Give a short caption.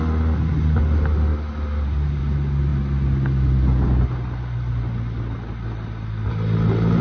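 Motorcycle engine through a temporary raw exhaust, accelerating and rolling off in traffic. The note climbs in pitch several times and drops sharply at each gear change or throttle close.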